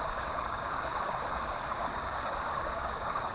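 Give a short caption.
A small countryside stream trickling and babbling steadily over its stony bed.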